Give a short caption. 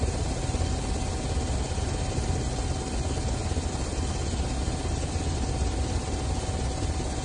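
Helicopter in flight: a steady drone of engine and rotor noise with a strong low rumble.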